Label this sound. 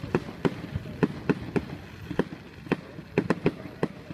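fireworks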